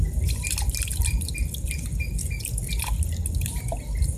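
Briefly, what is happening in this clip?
Small solar-powered fountain's water jet falling into a shallow pond, splashing steadily with many scattered drips and plinks.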